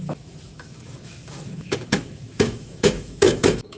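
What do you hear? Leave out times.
Hands handling a set-top box and its cables on a wooden housing: a series of sharp knocks and clatter.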